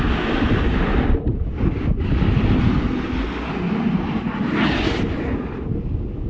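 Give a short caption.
Wind buffeting the microphone of a camera moving fast downhill, with snow hissing and scraping under snowboard edges.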